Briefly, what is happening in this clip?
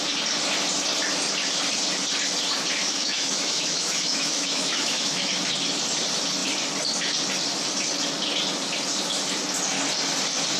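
Food frying in hot oil in a pan on the stove: a steady sizzle full of fine crackles, over a low steady hum.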